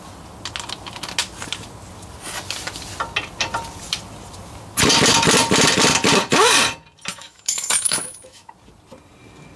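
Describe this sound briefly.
Metal tools and parts clinking and clanking as suspension bolts are worked on.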